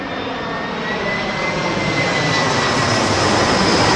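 Jet airliner passing close, its engine roar growing steadily louder, with a high whine that glides slowly down in pitch.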